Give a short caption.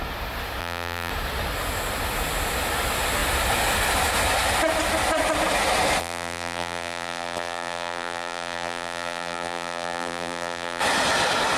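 Diesel-hauled freight train of yellow open box wagons passing close by: the train's noise builds as the locomotive draws near.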